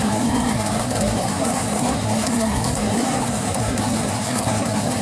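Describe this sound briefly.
1969 Chevrolet Chevelle SS's V8 engine running at a steady idle.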